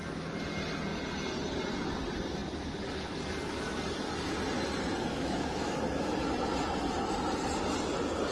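Jet engines of a Boeing 737-300 (CFM56-3 turbofans) landing, a steady jet noise that slowly grows louder as the plane comes close over the runway.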